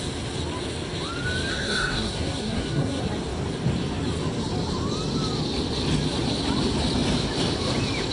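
Small fairground kiddie roller coaster running, a steady rumble of its cars rolling around the steel track, with a few short rising-and-falling voice calls over it.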